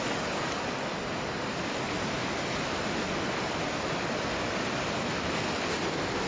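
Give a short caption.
Ocean surf breaking and washing against a concrete harbour jetty: a loud, steady rush that swells a little louder now and then as waves break.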